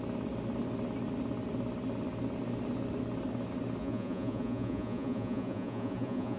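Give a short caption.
Electric refrigeration vacuum pump running with a steady hum, drawing down the system.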